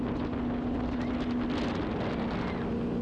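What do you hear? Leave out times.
Motorboat engine running with a steady hum, with wind on the microphone. Riders scream over it.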